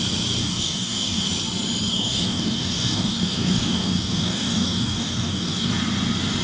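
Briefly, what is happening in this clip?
Automatic longitudinal seam welder laying a straight weld: the welding arc gives a steady hiss over a low machine hum.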